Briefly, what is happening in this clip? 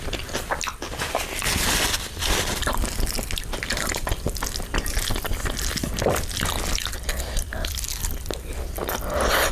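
A person eating close to the microphone: chewing with many short, crisp crunches and crackles in an uneven run.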